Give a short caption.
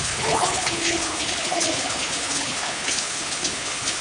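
Heavy rain from a thunderstorm falling steadily.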